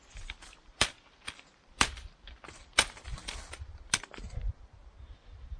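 Herb stems being cut off a bouquet with a blade: five sharp snips about a second apart, with a few fainter clicks between them.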